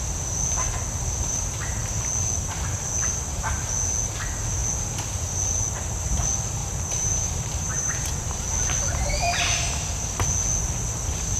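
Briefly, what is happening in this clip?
Tropical rainforest ambience: a continuous high-pitched insect chorus pulsing steadily, over a low rumble.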